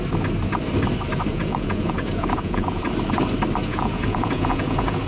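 Steady low rumble inside a diesel semi-truck's cab on the highway, with a quick, irregular run of light clicks and ticks over it.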